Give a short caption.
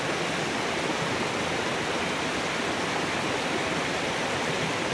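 Steady rush of flowing water, an even hiss with no breaks or changes.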